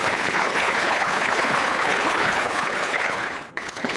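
Loud applause: many hands clapping in a dense, even patter, with a brief dip about three and a half seconds in before it picks up again.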